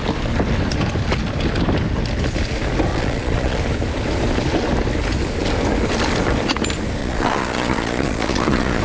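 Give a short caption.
Wind rushing over the microphone as an Ibis Ripmo mountain bike descends a dry dirt trail, with a steady low rumble of tyres on the ground and frequent short rattles and knocks from the bike over bumps.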